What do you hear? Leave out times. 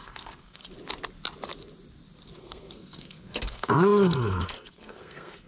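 Small clicks and rustles of a snakehead being unhooked with pliers and a metal lip grip.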